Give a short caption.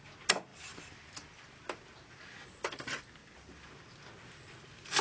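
A meat cleaver chopping through a raw chicken into a wooden chopping block.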